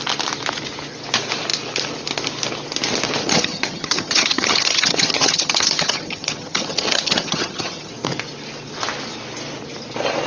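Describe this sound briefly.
A metal slotted spoon scrapes and knocks in a pan as shredded cheese, sauce and fettuccine are stirred together. A run of rapid scrapes comes first.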